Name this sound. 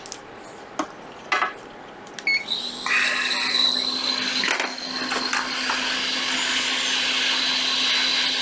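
hot air station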